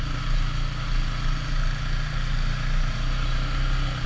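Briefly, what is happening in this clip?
ATV engine running steadily under way, its pitch wavering a little with the throttle.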